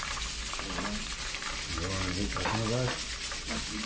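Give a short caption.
Snook pieces deep-frying in a large pot of hot oil: a steady, dense crackling sizzle.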